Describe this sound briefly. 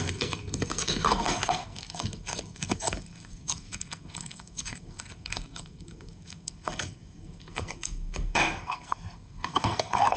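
Small plastic containers and packaging being handled and opened: lids clicking and pulling off, plastic crinkling and tearing. The sound comes in three bursts with quiet pauses between.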